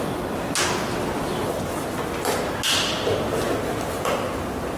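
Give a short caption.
A lace being pulled out through the metal eyelets of a leather Dr. Martens shoe, giving a handful of sharp clicks at irregular intervals as the lace and its tip knock against the eyelets.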